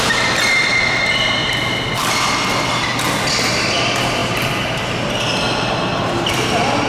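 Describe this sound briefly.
Badminton rally in a large echoing hall: sharp cracks of rackets striking the shuttlecock, many short high squeaks of shoes on the court floor, and a steady low hum underneath.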